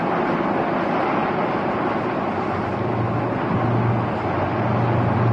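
Boat engine running under a steady rush of wind and water. A low steady drone comes in about two and a half seconds in and grows louder near the end.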